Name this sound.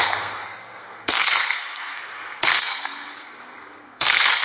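rifle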